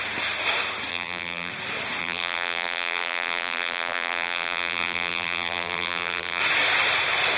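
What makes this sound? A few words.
water lapping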